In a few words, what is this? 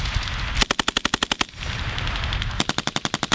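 machine gun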